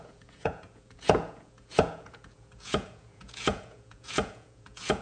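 Large chef's knife slicing Golden Delight yellow zucchini into rounds on an end-grain wooden cutting board. Each cut ends in a sharp knock of the blade on the wood, in an even rhythm of about three strokes every two seconds, some nine in all.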